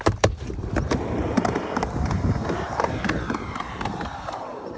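Skateboard dropping in on a wooden mega ramp: two sharp clacks as the board goes down about a quarter second in, then the wheels rumble down the plywood with many sharp clicks, fading near the end.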